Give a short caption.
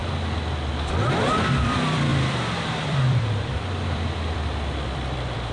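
Defender's supercharged V8 free-revved while stationary.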